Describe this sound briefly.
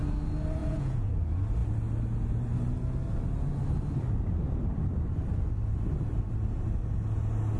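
Honda CBR1100XX Super Blackbird's inline-four engine running on the move, under steady wind and road noise.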